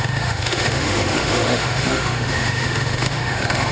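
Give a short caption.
Kawasaki KX250 two-stroke dirt bike engine running hard on a trail ride, its revs rising and falling over and over with the throttle.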